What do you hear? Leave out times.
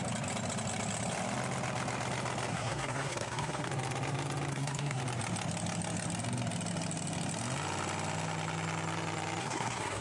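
Mega mud truck's engine running loud under throttle as the truck drives through the mud pit, its pitch climbing and falling.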